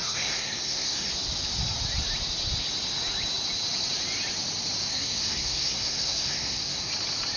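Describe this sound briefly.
A steady, high-pitched chorus of insects droning without a break, with a few faint short chirps over it.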